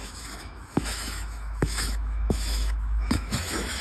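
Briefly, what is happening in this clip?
Bar of Irish Spring soap rubbed and pressed into loose cornstarch. The powder crunches and squeaks under it in irregular sharp crunches over a steady rubbing hiss.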